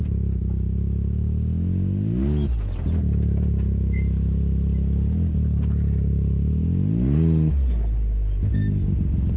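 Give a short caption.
Off-road vehicle engine running steadily along a rough dirt trail.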